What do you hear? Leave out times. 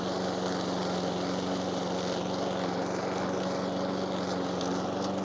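Troy-Bilt 21-inch walk-behind lawn mower's Honda engine running steadily under load while its blade cuts tall brome grass.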